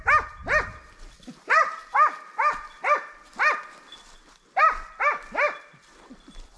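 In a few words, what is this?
dog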